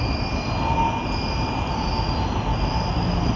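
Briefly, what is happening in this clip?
Crickets chirping steadily in a high, fast-pulsing trill.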